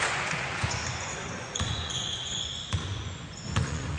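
Basketball dribbled on a gym court: a low bounce roughly once a second, with short high squeaks of shoes on the floor from about two seconds in.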